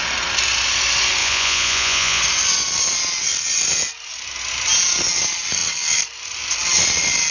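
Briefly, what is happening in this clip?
Ryobi angle grinder cutting V-grooves into a granite stone in a series of short passes. The rough grinding breaks off briefly again and again as the disc is lifted and set back, and the motor's whine rises each time it comes off the stone.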